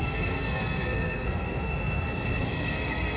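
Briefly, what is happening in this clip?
Deutsche Bahn ICE electric train rolling slowly along a station platform: a steady rumble of wheels on rails with a high, steady whine over it.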